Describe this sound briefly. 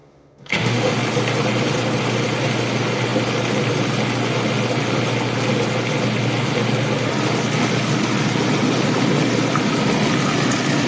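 Electric food processor motor running steadily, pureeing squash and other vegetables.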